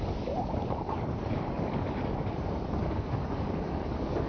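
Wind buffeting a camera's microphone during a bicycle ride: a steady, loud low rumble of rushing air.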